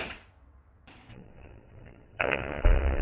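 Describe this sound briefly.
Lego Technic models colliding: sharp plastic knocks.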